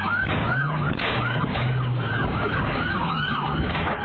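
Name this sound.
police siren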